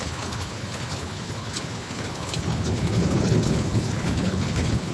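Light rain falling, with scattered drops ticking close by, and a low rumble of distant thunder that swells about halfway through.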